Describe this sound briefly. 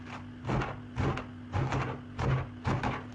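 Kitchen knife chopping rape greens on a wooden cutting board.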